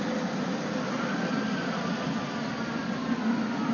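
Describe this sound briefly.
Tatra T3 tram passing on street rails, its motors whining in rising and falling tones over a steady low rumble.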